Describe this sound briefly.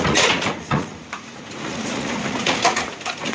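Garbage truck compactor crushing old metal-framed chairs and wardrobe boards: a continuous clatter of wood cracking and splintering and metal frames clanking and scraping, over a steady hum from the truck.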